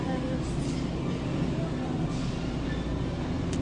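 Steady low mechanical hum of an open-front refrigerated display case, with faint voices in the background.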